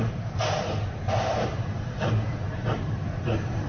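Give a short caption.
Steam locomotive.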